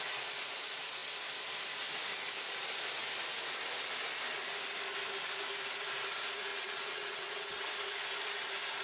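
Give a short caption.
PT31 plasma cutter torch cutting sheet metal: the plasma arc and air start abruptly and run as a loud, steady hiss with a faint steady tone underneath. The torch has a good ceramic cup and an uncracked swirl ring, and it is cutting cleanly.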